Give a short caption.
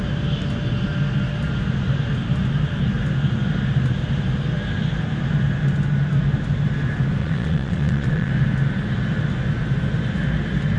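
Interior cabin noise of an N700 series Shinkansen running at speed.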